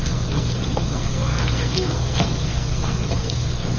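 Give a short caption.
Tap water running steadily onto a cutting board while a knife scrapes at a red sea bream's scales and head, giving scattered sharp clicks.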